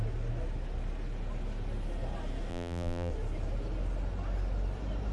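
Street ambience: a steady low traffic rumble with faint voices of passers-by.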